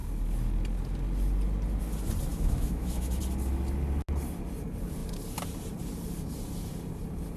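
A car running at low town speed, its engine and tyre noise heard from inside the cabin as a steady low rumble. The sound cuts out for an instant about halfway through.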